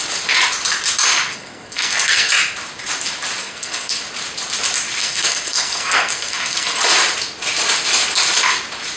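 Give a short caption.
Thin plastic packaging film crinkling and rustling in irregular bursts as it is handled and pulled off a new pair of over-ear headphones, with a few sharper clicks in between.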